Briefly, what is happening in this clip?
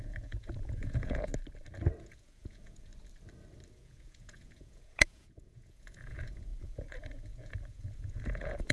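Sound picked up by an action camera underwater while diving: muffled water rushing and low rumbling from the swimmer's movement.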